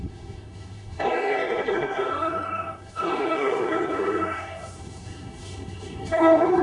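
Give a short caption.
Air horn of a New Jersey Transit ALP45DP locomotive sounding three long blasts, each a chord of several steady tones, as the train approaches.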